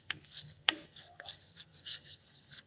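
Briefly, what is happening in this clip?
Chalk writing on a chalkboard: faint scratchy strokes broken by sharp taps where the chalk strikes the board, about seven taps.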